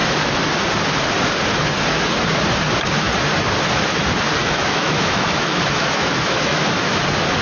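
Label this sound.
river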